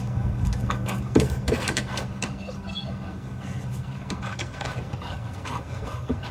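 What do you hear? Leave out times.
A dog panting in short, irregular breaths after jumping, over a steady low hum.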